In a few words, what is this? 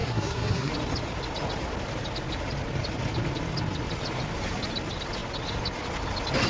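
background noise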